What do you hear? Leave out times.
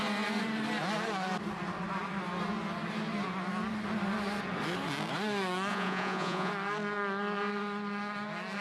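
125cc two-stroke motocross bike engines racing, revving up and down over and over as riders work the throttle.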